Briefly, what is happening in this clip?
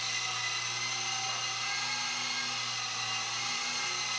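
Electric motor and rotors of an FMA Direct Dragonfly 5 (Walkera) micro RC helicopter in flight: a steady high whine whose pitch rises briefly a few times as the throttle changes.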